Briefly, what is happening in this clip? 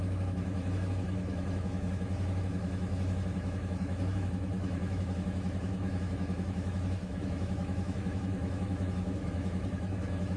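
Ford 302 V8 in a 1987 Ford Ranger idling steadily, still warming up after a cold start.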